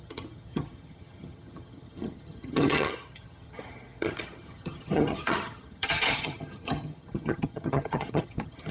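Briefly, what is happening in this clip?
Handling noise from fitting a replacement welder cooling fan: scattered clicks, taps and clatter of metal and plastic as crimped spade connectors are pulled off and pushed onto wires and the fan is set against the welder's sheet-metal case.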